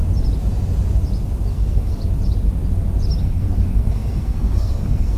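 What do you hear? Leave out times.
Outdoor ambience: a steady low rumble with several short, high bird chirps scattered through it.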